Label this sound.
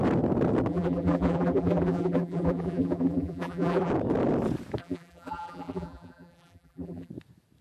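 footsteps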